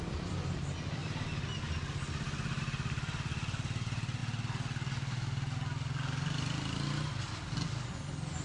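A vehicle engine running close by with a steady low throb, which drops away about seven seconds in.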